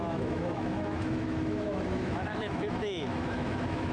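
Loud, steady din of motorcycle engines running, with voices talking over it.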